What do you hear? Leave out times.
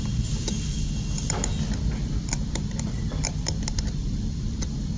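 Steel enamel hatchet scraping and clicking on a plastic typodont molar, shaving the walls of the cavity preparation by hand. The result is irregular small clicks and short scrapes over a steady low hum.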